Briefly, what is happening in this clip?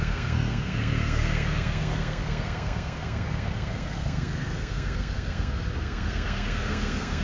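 Street traffic with motor vehicles passing.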